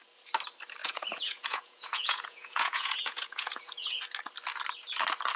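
Crackling and clicking of a plastic blister pack of whistles being handled, in quick irregular bursts. Birds chirp in the background.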